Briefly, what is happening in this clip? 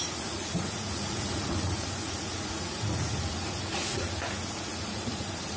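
Mustard-paste masala frying in hot oil in a metal kadhai: a steady sizzle.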